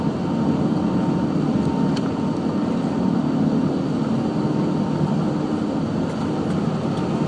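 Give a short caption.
Cabin noise of an Airbus A380 taxiing, heard from a window seat over the wing: the Rolls-Royce Trent 900 engines and the airframe make a steady low rumble with a faint held hum.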